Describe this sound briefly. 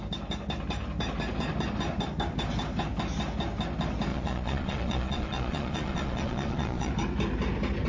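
Hitachi ZX470 excavator's hydraulic breaker hammering rock in a fast, steady stream of blows, over diesel excavator engines running.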